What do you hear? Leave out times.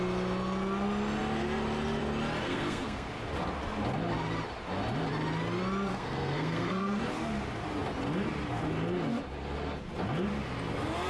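The swapped-in VR38DETT twin-turbo V6 of a Nissan 200SX, heard from inside the cockpit, revving up and down and held high for long stretches while drifting, with a few sharp cracks.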